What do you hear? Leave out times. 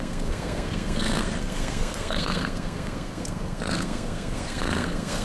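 Domestic cat purring steadily, starting right at the outset.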